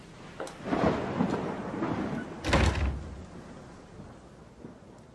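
Thunder with rain: a rumble that swells about half a second in, then a loud low crack about two seconds in that dies away, with a few sharp ticks before it.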